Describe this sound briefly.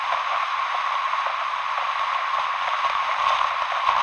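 Steady radio static: a hiss in a thin, narrow middle band with scattered crackles.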